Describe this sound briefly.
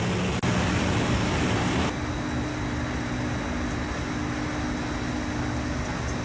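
Twin-motor industrial wet and dry vacuum cleaner running with steady suction through its hose, a loud even rush with a motor hum.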